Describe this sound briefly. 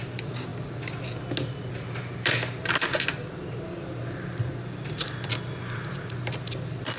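Small metal tools clicking and tapping against hard surfaces at irregular intervals, a couple of them loud, over a steady low hum.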